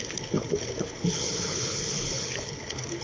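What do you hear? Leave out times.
Scuba diver breathing through a regulator underwater: a short hiss of air on each inhale.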